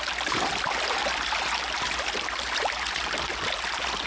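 Shallow rocky creek running steadily, with the scattered splashes of rubber boots wading through the water.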